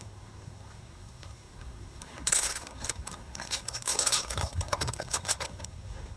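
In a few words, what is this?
ratchet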